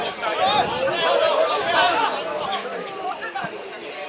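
Several people's voices talking and calling out over one another: chatter from people at an amateur football match.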